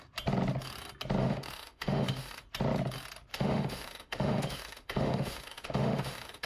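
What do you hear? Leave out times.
1969 Homelite EZ Automatic two-stroke chainsaw being cranked on its pull-cord recoil starter.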